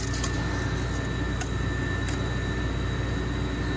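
Steady machine hum with a thin high-pitched whine over it, and a few faint light clicks.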